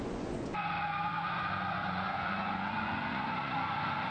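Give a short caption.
Car engine sound.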